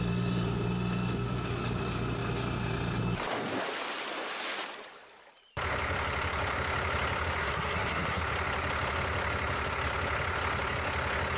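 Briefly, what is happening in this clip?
Vehicle engine sound running at a steady pitch in three long stretches, each cutting in suddenly.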